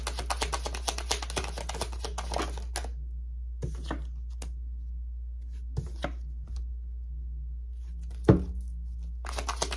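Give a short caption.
Tarot cards being shuffled by hand.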